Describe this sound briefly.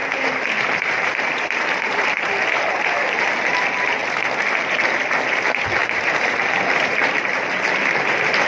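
A packed theatre audience of about 2,500 applauding in a long ovation: dense, steady clapping with no break.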